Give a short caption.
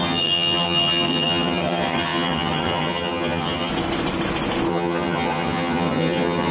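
Steady high-pitched chirring of crickets, with faint voices in the background.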